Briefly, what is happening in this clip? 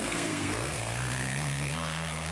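Husqvarna FC 450 motocross bike's single-cylinder four-stroke engine revving up and dropping off over and over, its pitch climbing under throttle and falling each time it shuts off, as the bike accelerates out of corners and over jumps.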